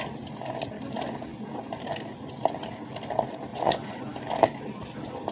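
A lemon half being twisted back and forth by hand on a red plastic citrus reamer. Its rind and pulp rub and squish against the ridged plastic cone in irregular strokes, with a few small clicks.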